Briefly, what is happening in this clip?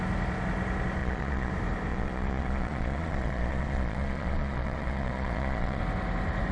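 A semi truck's diesel engine idling steadily, a constant even hum.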